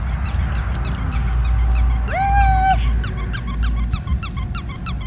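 Two short, high squeaks about three seconds apart, over quick patter of running footsteps on dry grass and a low rumble. The squeaks come either from the Rottweiler puppies or from a squeaky toy.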